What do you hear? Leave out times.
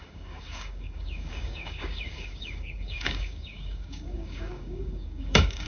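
A small bird chirping faintly, a quick run of short falling notes, with a few sharp knocks of a shovel working a manure heap.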